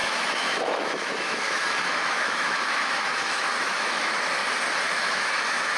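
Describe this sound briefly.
John Deere 7760 cotton picker running as it picks cotton past the microphone: a steady, dense rushing noise from its engine and cotton-conveying fans, a little louder later on as it comes closer.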